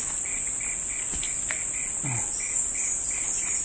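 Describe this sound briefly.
Insects calling.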